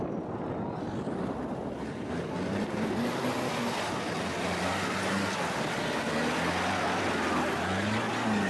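Modified off-road 4x4's engine revving up and down repeatedly as it climbs over a loose dirt mound, louder through the middle, with the tyres churning through the dirt.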